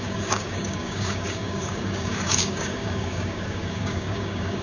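A bare hand squishing and mixing a soft butter, herb and spice marinade paste in a bowl, with wet squelches and a few light clicks over a steady low hum.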